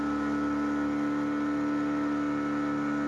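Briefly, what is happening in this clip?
Motorboat engine running at a steady speed under way, one even tone that holds its pitch throughout.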